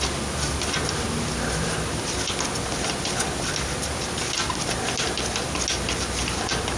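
Spark plug being unscrewed from a quad's engine with a plug socket: faint, sharp, irregular clicks about once a second, a little quicker toward the end, over a low steady hum.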